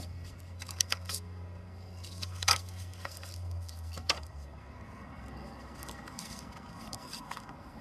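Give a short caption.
Gloved hands working a plastic retaining clip and metal fuel line fittings free at a fuel pressure regulator, making irregular clicks, scrapes and glove rustling.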